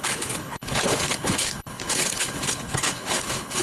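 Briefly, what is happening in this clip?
Dry foods such as cereal, pasta and oats being poured from plastic packets into glass jars, with packaging crinkling and rustling and sharp taps and clicks of glass and lids being handled.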